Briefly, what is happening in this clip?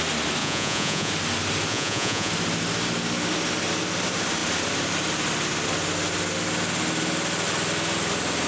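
1977 Datsun 620 pickup's four-cylinder engine running hard on a chassis dyno on a straight shot of nitrous, with no tuning and no oil pressure.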